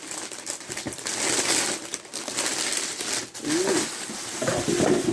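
Clear plastic packaging crinkling and rustling as a dress is pulled out and handled, with short crackles throughout. Near the end a short wavering low hum sounds twice.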